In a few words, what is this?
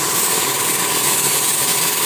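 spray gun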